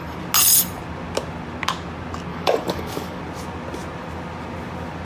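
Kitchen utensils being handled over a steady low hum: a short scrape about half a second in, then a few light clicks and taps.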